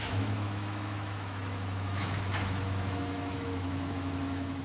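Police patrol car's engine just after starting, running at a steady idle.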